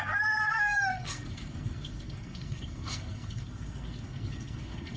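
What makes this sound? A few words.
rooster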